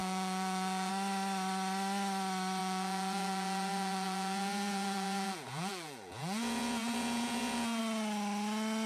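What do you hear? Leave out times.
Gas two-stroke top-handle chainsaw running at high revs through a large log, its pitch sagging as it bogs under load in the cut.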